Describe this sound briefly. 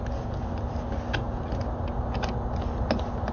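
Screwdriver tightening the screw of a hose clamp on an RV water fill inlet: scattered small metal clicks and scrapes.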